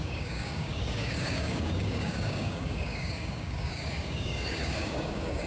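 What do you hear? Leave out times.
Double-stack intermodal freight train's well cars rolling past close by: steady wheel-on-rail rumble from the passing train.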